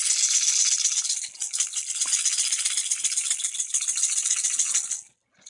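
A baby's toy rattle shaken steadily, a dense, fast rattling that stops abruptly about five seconds in.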